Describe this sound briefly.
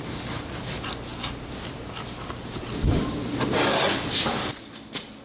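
Kitchen handling of a ceramic baking dish.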